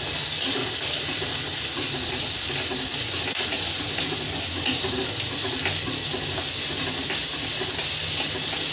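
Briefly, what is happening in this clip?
Chopped capsicum, onion and garlic sizzling in hot mustard oil in an iron kadhai, stirred and tossed with a wooden spatula.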